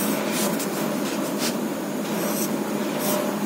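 Graphite sketch pencil stroking across drawing paper: a few separate, light scratching strokes.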